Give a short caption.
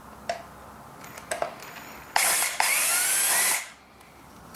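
A power screwdriver backing out the three screws that hold a coffee grinder's gearbox and motor assembly to its chassis.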